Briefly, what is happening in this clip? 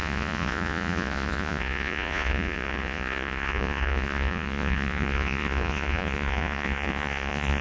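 Diesel farm tractor engine running as the tractor drives along a road.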